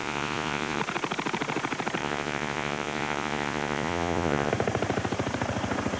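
CH-46 Sea Knight tandem-rotor helicopter close by, its rotor blades beating in a rapid, even thudding that grows louder about two-thirds of the way through.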